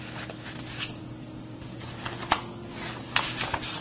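Paper pages of a picture book rustling as they are handled and turned, with a louder rustle near the end as the page turns over.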